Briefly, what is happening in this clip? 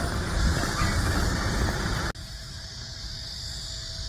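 Wind buffeting the microphone.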